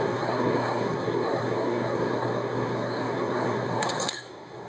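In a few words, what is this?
cigar cutter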